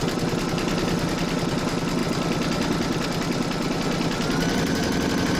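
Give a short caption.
Home embroidery machine starting up and stitching.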